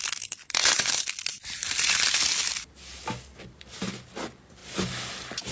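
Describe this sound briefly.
Slime and soft clay being squeezed, pressed and kneaded by hand.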